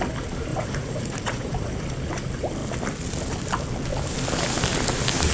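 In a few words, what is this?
footsteps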